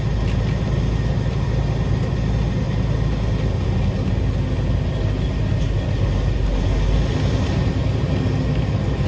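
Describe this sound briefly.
Peterbilt 389 big-rig diesel engine running at low speed, heard from inside the cab as a steady low rumble.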